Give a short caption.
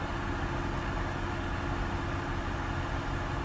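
Steady low hum with an even hiss: background room noise, with no distinct event.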